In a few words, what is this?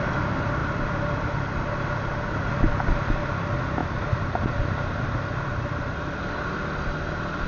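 moped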